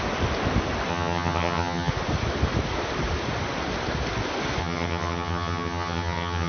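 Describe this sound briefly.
Fast white-water river rushing steadily, with wind buffeting the microphone.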